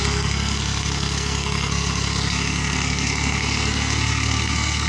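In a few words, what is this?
tractor engine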